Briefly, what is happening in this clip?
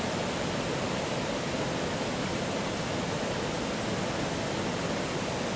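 Creek water pouring over a small concrete dam, a steady rush with no letup.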